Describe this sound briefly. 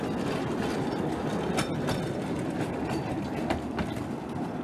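Small 10¼ in gauge steam train pulling away.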